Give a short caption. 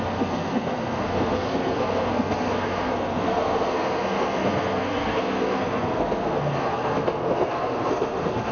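Diesel railcar running along metre-gauge track, heard from inside the driver's cab: a steady engine hum under constant wheel-on-rail noise with light clicks.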